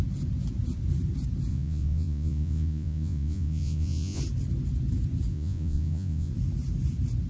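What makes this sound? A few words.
comb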